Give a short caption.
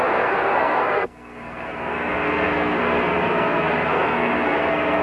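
Steady static hiss from an open radio or broadcast line.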